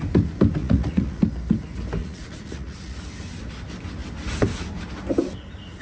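A scrub pad rubbed back and forth over the soapy, wet glass of a car door window, cleaning it before tint film goes on. The strokes are quick and strong at first, about three or four a second, then become quieter and more spaced out.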